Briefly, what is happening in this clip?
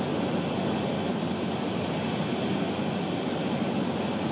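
Cabin noise of a Cessna 208 Caravan in flight: its single Pratt & Whitney PT6A turboprop engine and propeller make a steady, loud drone. A faint high whine sits above it.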